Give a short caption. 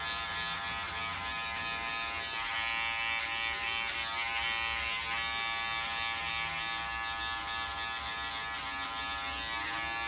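Electric hair clipper with a guard comb attached, running steadily as it cuts hair at the sides of the head: a constant buzzing hum with many overtones.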